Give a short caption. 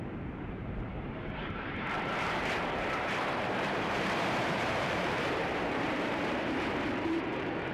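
Boeing 787-8 airliner with GEnx-1B engines on final approach passing low overhead.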